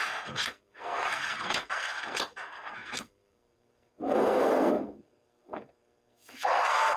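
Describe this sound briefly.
Small metal magnetic balls clicking as they snap together, in quick runs of clicks, alternating with stretches of scraping and rattling as strips and chains of balls are slid across the table and pressed into place.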